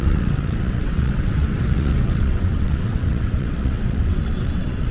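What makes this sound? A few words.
siren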